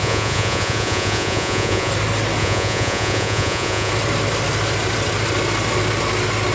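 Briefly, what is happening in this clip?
MTZ-50 tractor's four-cylinder diesel engine running steadily, heard from inside the cab, with a constant low drone while it pulls a ZTR-165 rotary drum mower through embankment grass.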